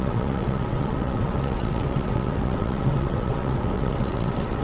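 Car idling, heard from inside the cabin as a steady low rumble.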